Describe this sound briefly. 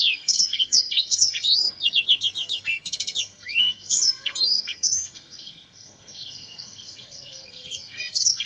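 Black-throated canary singing.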